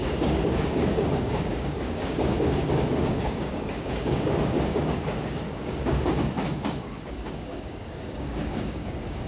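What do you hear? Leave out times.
New York City subway trains passing at speed along a platform, wheels clacking rapidly over rail joints under a heavy rumble, with a thin high-pitched whine.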